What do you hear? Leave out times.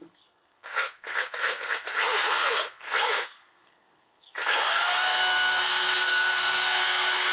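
Makita DUC400 36 V (two 18 V batteries) brushless cordless chainsaw: a few quick trigger blips.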